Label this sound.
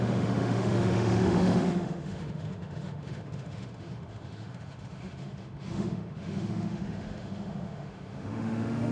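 car engine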